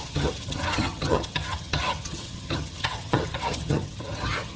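Minced garlic sizzling in hot olive oil while a plastic spatula stirs it, scraping and tapping irregularly against the nonstick pan.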